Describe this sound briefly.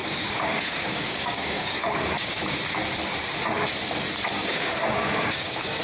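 Evaporator core building machine running in a factory: a steady, loud hiss with faint mechanical clicking beneath it.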